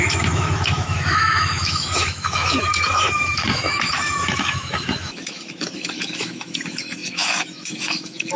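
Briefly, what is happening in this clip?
Close-up eating sounds: chewing and mouth clicks, with fingers mixing and scraping rice and mutton curry on a steel plate.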